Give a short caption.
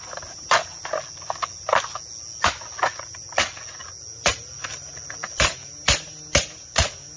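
Machete blade chopping bamboo.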